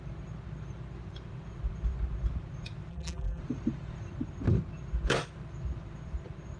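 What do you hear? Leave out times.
Screwdriver and plastic plug parts being handled on a workbench while a generator cord plug is wired: scattered small clicks, taps and rubs.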